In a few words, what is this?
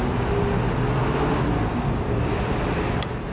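road traffic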